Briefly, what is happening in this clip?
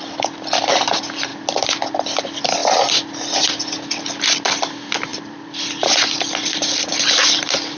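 A sheet of origami paper being folded and creased by hand: faint, irregular rustling and crinkling with sharp little clicks as the folds are pressed flat.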